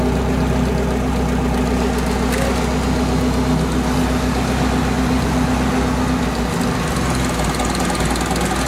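UAZ off-road vehicle's engine idling steadily, its note changing slightly about six and a half seconds in.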